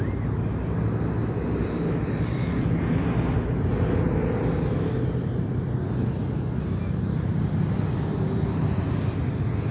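Steady low machine drone: an engine-like hum that holds one pitch and loudness throughout, with a faint outdoor hiss above it.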